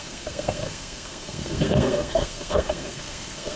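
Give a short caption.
Muffled underwater sound of water moving and bubbling against a submerged camera.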